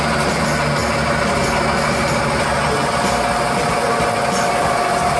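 Steady mechanical hum with a constant mid-pitched whine over a low rumble.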